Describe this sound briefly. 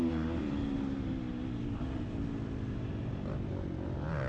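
Motocross bike engine under hard riding, its pitch repeatedly rising as the throttle is opened and dropping back at gear changes and when the rider backs off for jumps and turns.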